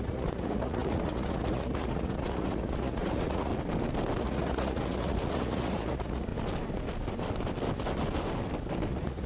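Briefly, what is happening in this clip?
Wind buffeting the microphone on the open deck of a moving catamaran, over the rush of water churned up by the boat.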